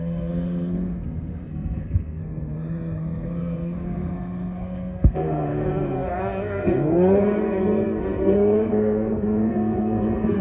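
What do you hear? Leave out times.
Maruti Suzuki Gypsy engine revving hard on a dirt track, its pitch climbing through each gear and dropping sharply at the gear changes.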